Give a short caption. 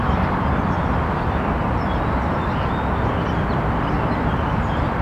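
Steady outdoor background noise at a constant level, with faint short high chirps scattered through it.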